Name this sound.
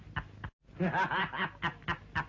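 laughter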